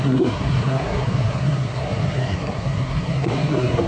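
A motor running steadily with a low hum, and a few brief faint sounds over it near the start and near the end.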